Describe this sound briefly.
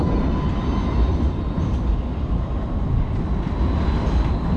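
Steady low rumble of a moving vehicle, with a faint high whine running through it.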